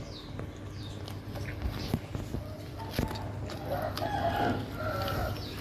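A kitten chewing on a piece of meat, with two sharp crunches about a second apart. From about three and a half seconds in, a bird calls for roughly one and a half seconds in broken phrases.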